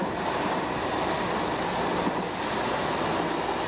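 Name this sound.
steam whistle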